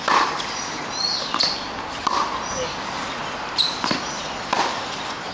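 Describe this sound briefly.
Tennis balls struck by rackets in a rally.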